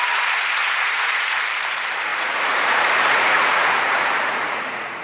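Audience applauding steadily, swelling about halfway through and fading near the end.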